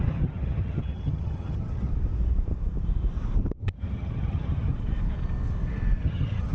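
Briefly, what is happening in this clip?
Road traffic passing close by: a loud, steady rumble of vehicles.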